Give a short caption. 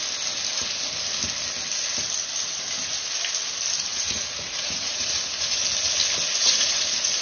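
Battered chicken feet deep-frying in hot oil, a steady sizzle with fine crackling as they finish crispy and golden brown.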